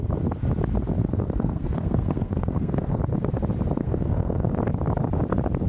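Strong wind buffeting the microphone, a loud steady rumble, over choppy sea waves washing against rocks.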